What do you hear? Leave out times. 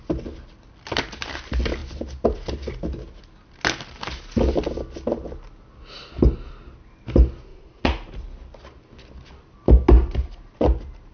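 A tarot deck being shuffled by hand: repeated bursts of cards rustling and sliding against each other, broken by sharp taps.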